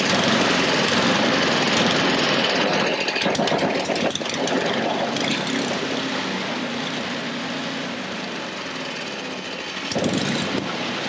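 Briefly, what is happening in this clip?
Small snowblower engine running steadily.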